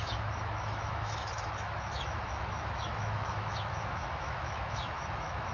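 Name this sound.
songbird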